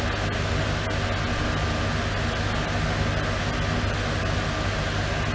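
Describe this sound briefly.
Bathroom exhaust fan running steadily: a low motor hum under a constant rush of air.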